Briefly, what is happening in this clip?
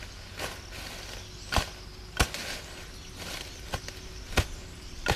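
Hand tool chopping while clearing a field: about a dozen sharp strikes at uneven intervals, often two close together.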